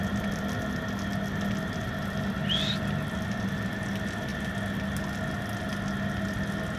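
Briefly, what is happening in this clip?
A steady drone holding several even tones. Over it come four short, rising bird chirps.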